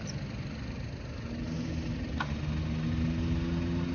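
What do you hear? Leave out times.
Small quadcopter drone (ZLL KUN SG908, 1806 brushless motors) whining with its propellers in low hover.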